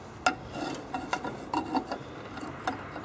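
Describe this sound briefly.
Light metallic clinks and scraping from a threaded iron exhaust pipe being handled and fitted.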